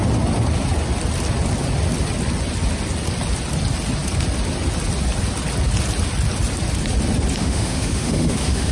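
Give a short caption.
Steady rain.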